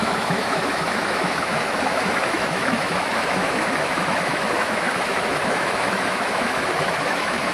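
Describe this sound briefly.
Shallow spring-fed stream running over rocks: a steady, even rush of water.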